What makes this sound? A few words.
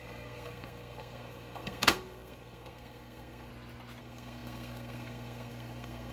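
clock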